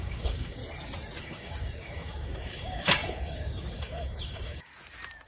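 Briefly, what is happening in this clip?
Village yard ambience with chickens calling over a steady high-pitched hum.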